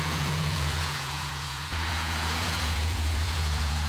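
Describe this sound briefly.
Cars driving past one after another on a wet road: steady engine notes with the hiss of tyres on wet tarmac, the sound changing abruptly from car to car.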